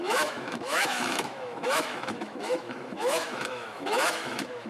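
Lamborghini Aventador V12 being revved hard while parked: short blips in quick succession, about one a second, each rising sharply in pitch and then falling back.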